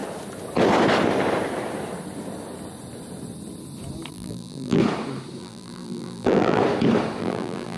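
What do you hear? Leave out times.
Funke Mephisto 10-shot fireworks battery firing.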